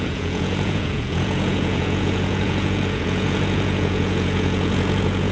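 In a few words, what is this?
tractor engine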